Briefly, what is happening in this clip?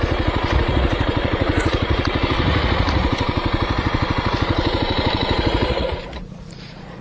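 Motorcycle engine running at low speed off-road, its firing coming as a rapid, even beat.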